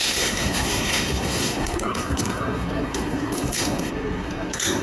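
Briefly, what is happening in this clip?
Rustling and handling noises during household chores.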